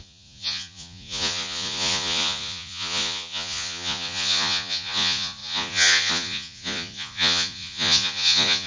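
Broken clay pot pieces being swished and rubbed by hand in a steel basin of muddy water: splashing, with shards clinking against each other and the metal bowl, in quick irregular clicks that start about half a second in.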